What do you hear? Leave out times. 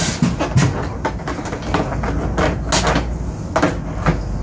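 Cordless drill-driver running in short bursts as screws are backed out of a scooter's plastic front cowl, with clicks and knocks of the plastic panels being handled.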